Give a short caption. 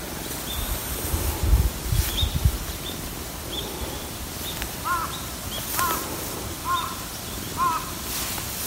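Small birds chirping in the background.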